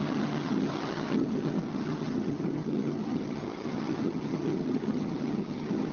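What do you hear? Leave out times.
Ocean surf breaking and washing in a steady rush, with wind buffeting the microphone.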